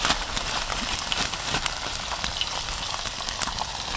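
Floured cod heads frying in hot vegetable oil and salt-pork fat in a cast iron pan: a steady sizzle with many small scattered pops.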